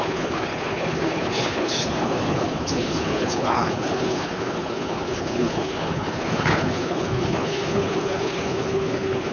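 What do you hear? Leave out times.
Subway car riding at speed: a steady rumble with a droning tone that slowly drifts in pitch, and a few sharp clicks now and then.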